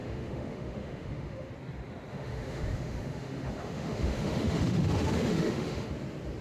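Sea waves washing in, with wind buffeting the phone's microphone; the wash swells up about four and a half seconds in, then eases.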